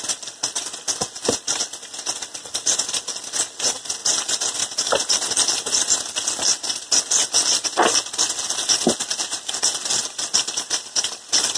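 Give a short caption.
Battered bacon strips deep-frying in a skillet of hot vegetable oil: a steady, dense crackling sizzle with a few sharper pops in the later part.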